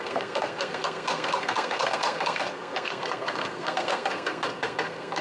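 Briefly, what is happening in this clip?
Metal wire whisk clicking and scraping against the sides of a plastic container while whisking heavy cream into a thick chocolate ice cream base.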